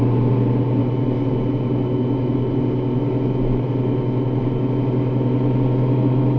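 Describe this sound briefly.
Honda Gold Wing motorcycle engine running steadily at highway cruising speed, heard from on the bike with wind rush.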